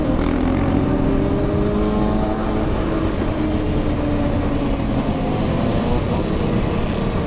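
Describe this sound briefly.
Sport quad's single-cylinder four-stroke engine revving up and down while riding, with other dirt bikes' engines revving around it and wind noise on the microphone.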